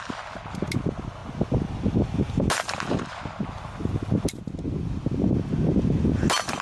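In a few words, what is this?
pistol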